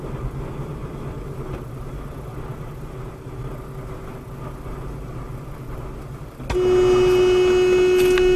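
Low road and engine rumble of a moving vehicle, heard from inside it. About six and a half seconds in, a horn sounds one long steady note, far louder than the road noise.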